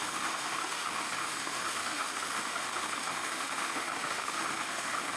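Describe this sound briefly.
Electric hand blender running steadily in its chopper attachment, its blades chopping a thick, dense mixture for sugar-free energy bars.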